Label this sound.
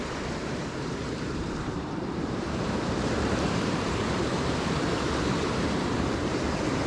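creek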